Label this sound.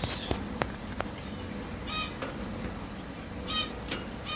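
finch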